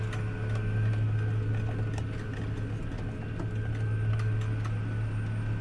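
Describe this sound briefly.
Tractor engine running steadily under way, heard from inside the cab, with a low even hum and light rattling clicks.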